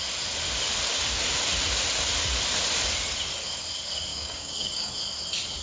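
Night chorus of crickets and other insects chirping steadily, with a broad rushing, rustling noise that swells up and fades away over the first half.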